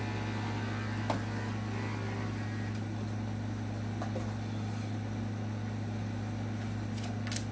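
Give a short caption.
Electric dog grooming clippers running with a steady low hum.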